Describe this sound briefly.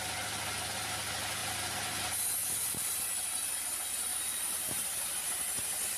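Bandsaw mill cutting logs into boards, its engine running steadily under a high hiss from the blade in the wood.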